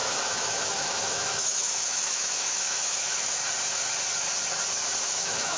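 Bench-top belt-and-disc sander running steadily with a piece of plastic held against the belt. About five seconds in it is switched off and the motor winds down with a falling whine.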